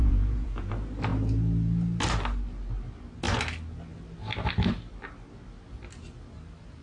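Small flat screwdriver prying at the metal retaining clips on the plastic gearbox housing of a Bosch GSB 18V-EC drill: low rubbing and handling noise at first, then several sharp clicks and snaps, the loudest about three and a half seconds in and a quick cluster about a second later.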